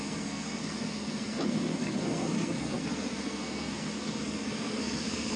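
Paintball tank's engine running steadily with a low hum, heard from inside its plywood turret, with one sharp knock about one and a half seconds in.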